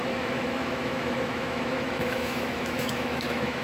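Steady low mechanical hum in a small room, a running household appliance such as a fan or air conditioner, with a few faint ticks in the second half.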